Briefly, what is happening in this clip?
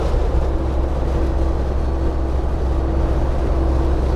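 Straight-piped Caterpillar 3406E inline-six diesel in a semi truck, running steadily on the road with a low exhaust drone.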